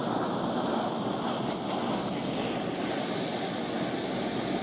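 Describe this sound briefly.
Handheld gas torch burning with a steady rushing hiss, its flame held on Loctite-locked bolts to soften the threadlocker so they will break loose.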